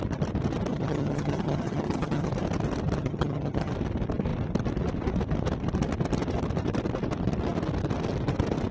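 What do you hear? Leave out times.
Steady wind noise of the airflow rushing over the camera microphone during paraglider flight.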